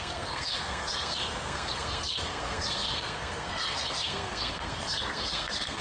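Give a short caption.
Nestling bird in a tree-hole nest, close to fledging, calling without a break.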